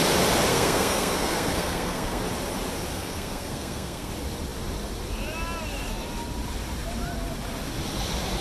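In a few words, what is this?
ocean surf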